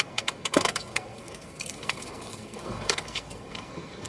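Metal buckle and latch hardware clinking and clicking against plastic as a car seat's connector is fished for between the back-seat cushions. There is a run of quick clinks in the first second and a few more about three seconds in.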